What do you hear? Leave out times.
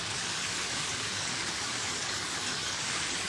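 Small jungle waterfall and water running over rocks.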